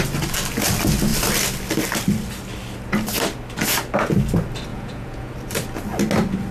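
Plastic shrink-wrap tearing and crinkling as a sealed trading card box is unwrapped, with scattered taps and scrapes from the cardboard box being handled.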